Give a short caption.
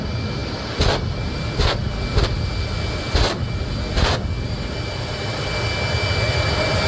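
Jet-engine semi truck.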